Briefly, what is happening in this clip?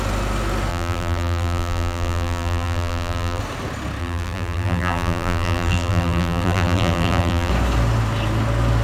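JCB 3DX backhoe loader's diesel engine running steadily.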